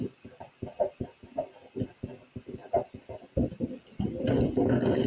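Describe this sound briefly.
Pen writing on paper: a run of short, irregular scratchy strokes.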